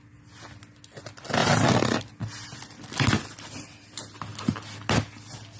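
Scissors slitting and tearing the packing tape on a cardboard box, a ripping scrape about one and a half seconds in. Then the cardboard flaps are pulled open, with two sharp knocks and some rustling.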